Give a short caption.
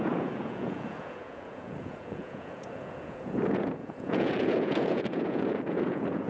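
Wind buffeting the microphone.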